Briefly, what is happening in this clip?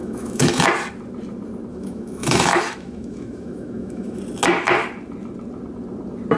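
Chef's knife slicing through an onion onto a wooden cutting board.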